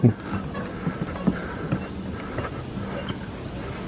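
A man's voice trailing off right at the start, then quiet outdoor background with a faint steady hum and soft scattered ticks of footsteps on the walkway.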